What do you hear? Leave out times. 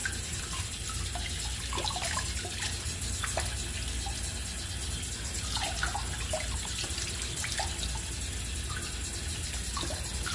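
A bathroom sink tap running steadily while a face is rinsed in warm water under it, washing off a coffee-ground scrub, with small splashes and drips throughout.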